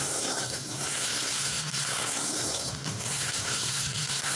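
Narion 42V cordless string trimmer's electric motor running steadily while its spinning head cuts through thick weeds. The whine carries dense crackling and rustling of shredded stems, swelling with each sweep about once a second.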